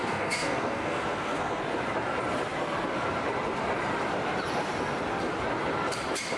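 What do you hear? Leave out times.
Loud, steady din of a busy arcade, with machines and crowd noise blending into one continuous rumble.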